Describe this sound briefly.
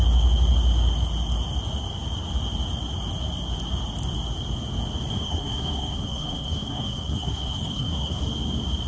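Cicadas droning: one steady, unbroken high-pitched note that holds level throughout.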